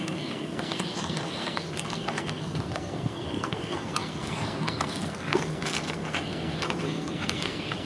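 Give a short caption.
Stiff printed cardboard puzzle pieces being handled and pressed into their slots: scattered small clicks and scrapes of card throughout, over faint high chirping and a low steady hum.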